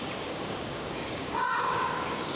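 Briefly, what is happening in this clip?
Forest birds calling and singing over a steady background hiss.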